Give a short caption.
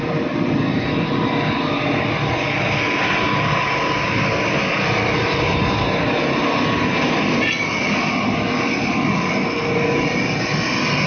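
Steady machinery noise in a factory workshop: a continuous mechanical din with faint steady tones running through it.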